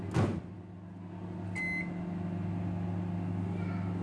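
Dawlance convection microwave oven running with a steady low hum, a short clunk near the start and a single keypad beep about two seconds in.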